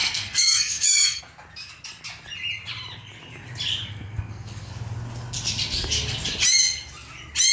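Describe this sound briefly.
Pet parrots chirping and squawking.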